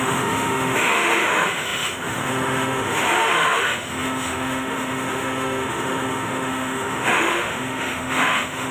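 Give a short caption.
Small petrol engine driving a grass chopper (mesin cacah) running steadily at high speed. Several times the pitch dips briefly under a louder chopping rush as grass is fed into the blades.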